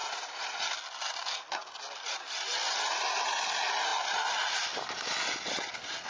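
Brushless electric motor of a 1/8-scale Team Associated RC8B buggy whining, its pitch rising and falling with the throttle, over the scrabble of tyres on dry dirt. A sharp click about one and a half seconds in.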